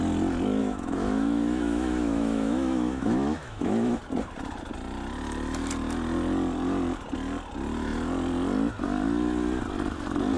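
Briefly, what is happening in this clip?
Two-stroke dirt bike engine revving hard, its pitch rising and falling with the throttle and cutting back briefly several times, as the rider works the throttle on a steep rocky climb.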